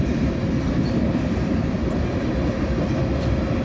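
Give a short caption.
Freight train of tank cars and covered hopper cars rolling past at steady speed: a continuous rumble of steel wheels on rail with occasional clicks.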